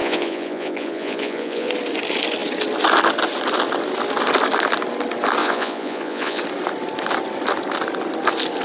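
Fabric bag rustling and crinkling as it is handled and packed, with scattered small clicks and crunches.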